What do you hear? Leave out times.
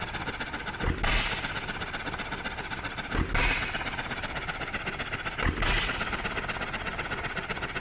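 A John Deere Type E 3 hp single-cylinder hit-and-miss engine starting.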